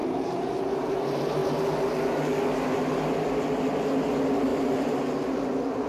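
A pack of NASCAR Cup stock cars' V8 engines droning together as the field passes the grandstand, the massed engine note drifting slightly higher over the few seconds.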